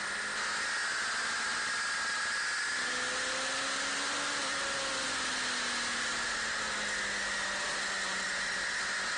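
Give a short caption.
Suzuki sport bike's engine running hard on track, its pitch falling and rising again several times with throttle and gear changes, under loud wind rush over the onboard camera.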